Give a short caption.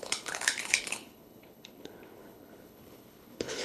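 Metal cookie scoop scraping through thick chocolate batter against a stainless steel bowl, its spring-loaded release sweeping as portions are dropped: four short quiet bursts of scraping.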